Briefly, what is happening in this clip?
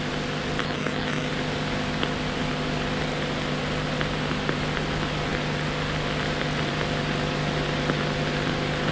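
Steady hiss and a low hum with scattered faint clicks: the background noise of an old film soundtrack, with no other sound on it.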